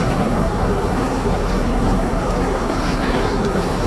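Brass diffuser being threaded by hand into an E61 espresso group head: one light click at the start and a few faint ticks later, over a low steady hum.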